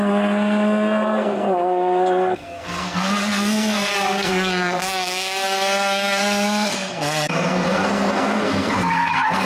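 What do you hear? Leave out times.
Small front-wheel-drive rally cars (Peugeot 106, 206 and Citroën Saxo) driven flat out. Their engines rev hard, with the pitch climbing and dropping sharply at each gear change and lift-off, as several cars pass one after another.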